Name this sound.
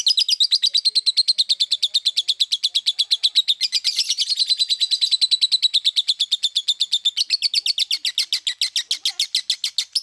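lovebird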